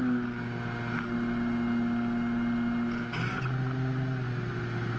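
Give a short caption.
Electric motor and propeller of a Skyhunter FPV plane, heard from the onboard camera, running steadily over a rush of wind.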